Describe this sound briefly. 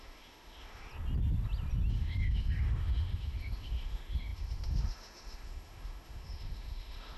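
Small birds chirping and singing, many short calls throughout.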